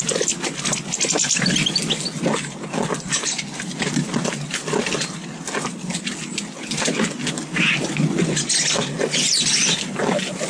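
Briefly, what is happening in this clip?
Garden birds at a feeder calling and chattering, with many short clicks and taps and brief high chirps.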